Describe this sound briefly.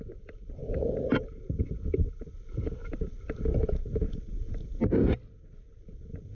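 Underwater sound during a night dive: water rumbling and bubbling, with a steady hum and many sharp crackles and knocks.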